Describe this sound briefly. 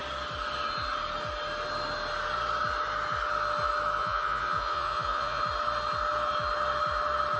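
Baseus A2 cordless handheld car vacuum running steadily: a small high-speed motor's even whine over a rush of air.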